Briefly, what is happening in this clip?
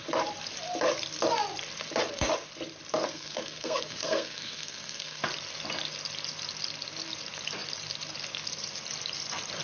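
Sliced red onions sizzling in hot oil in a wok, a steady hiss.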